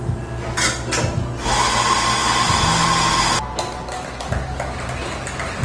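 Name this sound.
coffee grinder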